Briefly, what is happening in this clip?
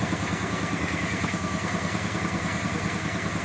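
A small engine running steadily, a low even hum.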